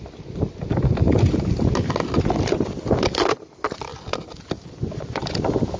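Handling noise from a phone being moved and set down on the grass: scattered knocks, clicks and rubbing on the microphone, with a brief drop to near silence just past the middle.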